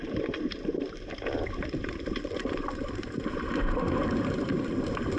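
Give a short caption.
Underwater sound picked up by an action camera.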